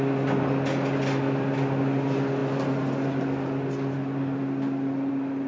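Hotel passenger elevator running: a steady low hum with faint ticks about a second in, easing off near the end as the car arrives.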